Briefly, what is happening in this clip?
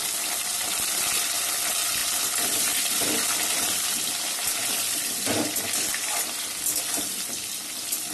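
Chopped garlic and green chilli frying in hot oil with small potatoes in a metal kadai.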